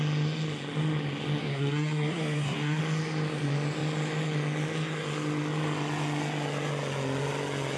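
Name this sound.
tractor engine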